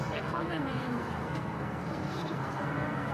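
Steady road noise from traffic on the highway, with a few short, high-pitched voice-like calls near the start and about half a second in.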